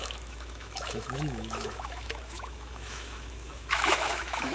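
Water splashing and dripping, with a louder burst of splashing starting about three and a half seconds in.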